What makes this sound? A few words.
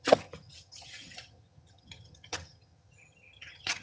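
rooster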